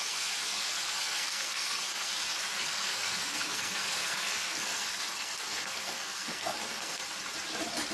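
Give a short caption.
Whole croaker frying in a pan of hot oil.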